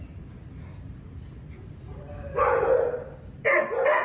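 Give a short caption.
A dog barking.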